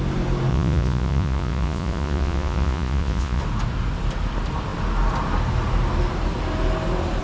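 Steady low background rumble with no clear single event.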